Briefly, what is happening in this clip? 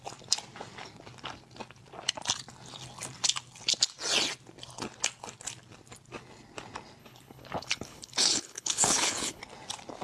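Close-miked eating sounds of a person biting and chewing glazed meat on the bone: irregular wet smacks and sharp crunchy clicks, coming in clusters.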